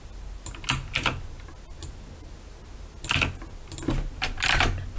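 Computer keyboard keys clicking in a few short, scattered clusters of keystrokes, as text is selected, copied and pasted in a code editor.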